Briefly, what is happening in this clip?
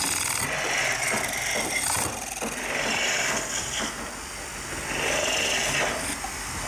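A wooden bowl blank spinning on a wood lathe while a hand-held turning tool cuts into it, a loud, rough, continuous scraping.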